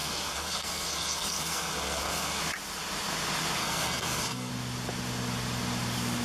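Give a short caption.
Car running with a steady background rush.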